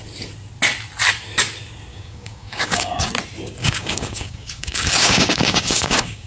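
Handling noise from a handheld phone camera being moved and turned around: scattered small clicks and crackles, with a louder rustling stretch about four and a half seconds in.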